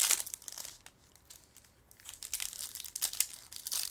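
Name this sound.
foil wrapper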